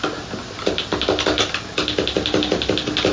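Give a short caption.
Logicool computer keyboard being typed on: quick bursts of light key clicks.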